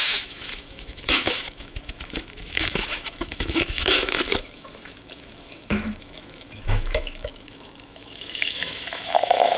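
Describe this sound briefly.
Close-up mouth sounds of chewing a burger: irregular crisp crunches and smacks, a few of them sharp and loud.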